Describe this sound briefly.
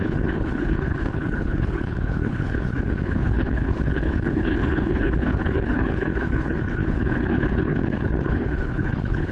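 Steady vehicle running noise while riding down a wet gravel road: a constant low rumble with a steady whine above it.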